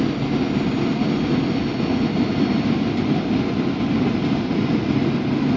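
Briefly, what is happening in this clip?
Boeing 737-800 cabin noise heard at a window seat: the CFM56 turbofan engines and airflow make a steady, even rush during the descent for landing.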